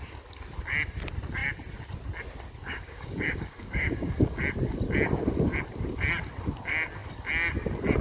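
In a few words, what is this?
duck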